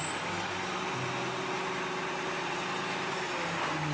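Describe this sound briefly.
Front-loading garbage truck running as its hydraulic forks lift a dumpster up over the cab, the engine note rising and falling, with a thin high whine gliding slowly upward.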